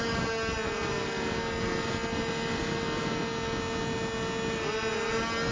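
RC model airplane's motor and propeller running steadily in flight, heard from a camera on the plane itself: one constant droning note over rushing air, dipping briefly in pitch near the end.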